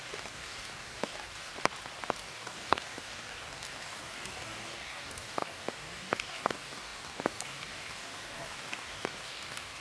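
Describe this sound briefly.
Heavy rain falling on forest foliage, a steady hiss with frequent sharp, irregular taps of drops striking close by.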